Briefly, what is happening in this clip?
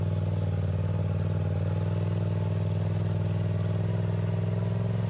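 Polaris RZR Turbo's turbocharged twin-cylinder engine held at high revs in a burnout, its rear tires spinning on dirt.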